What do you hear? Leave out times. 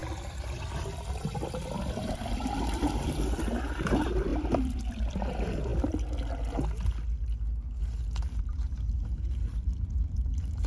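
Water running from a garden hose into an open PVC kitchen drain pipe, flushing the grease-clogged line with nothing backing up. The rushing and trickling goes on steadily.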